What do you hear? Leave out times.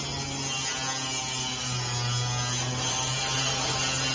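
Vertical ring-die pellet mill running on rice husk.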